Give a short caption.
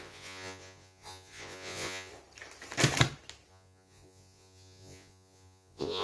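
Toddler sucking and gulping from a plastic sippy cup.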